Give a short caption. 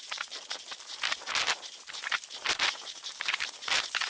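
A person running on a thin snow cover.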